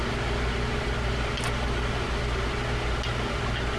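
A few faint, sharp clicks of small metal reel parts as the rotor of a Daiwa BG10 spinning reel is handled and seated onto the reel body, over a steady low background hum.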